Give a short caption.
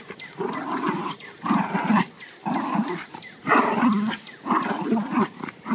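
Jack Russell terrier growling in repeated short bursts while tugging on a raccoon-fur tug toy, play growling rather than aggression.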